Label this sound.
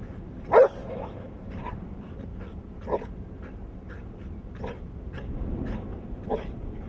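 dog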